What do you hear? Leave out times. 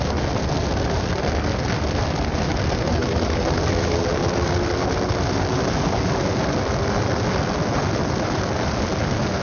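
A motorcycle cruising at highway speed in fifth gear: steady rushing wind noise with the engine running underneath. A faint pitched hum rises out of the noise a couple of times.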